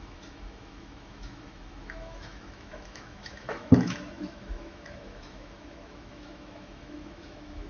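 Computer keyboard keys clicking faintly and irregularly as someone types slowly, a few keystrokes a second. A single louder knock lands about halfway through.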